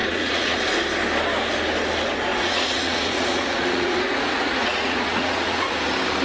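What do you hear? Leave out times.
Hitachi hydraulic excavator's diesel engine running steadily while it loads soil into a dump truck.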